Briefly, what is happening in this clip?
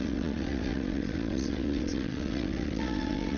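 Dirt bike engine running under throttle while riding, with the revs rising briefly a few times.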